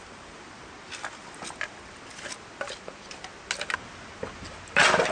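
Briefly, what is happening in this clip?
Irregular knocks and clatters of cooking work with utensils and tools, scattered singly and in short clusters, a few of them with a brief metallic ring.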